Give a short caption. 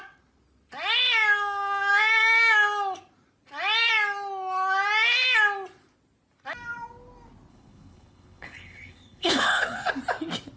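A cat meowing over and over while a hand pets its head.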